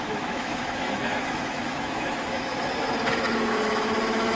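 Brown & Sharpe automatic screw machine running: a steady mechanical whir and clatter as it cuts bar stock. About two and a half seconds in, a steady pitched whine joins it.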